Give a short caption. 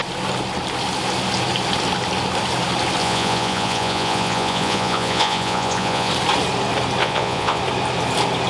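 Chicken pieces deep-frying in hot oil, a steady crackling sizzle with small pops and clicks scattered through it, over a steady low machine hum.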